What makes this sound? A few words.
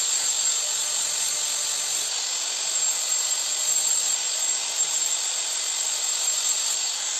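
wood carving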